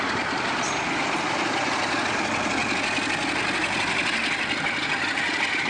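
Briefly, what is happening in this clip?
A diesel locomotive running through the station.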